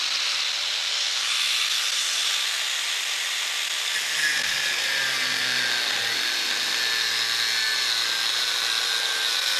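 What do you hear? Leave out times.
Angle grinder with a cut-off disc cutting through steel plate: a steady, high grinding whine.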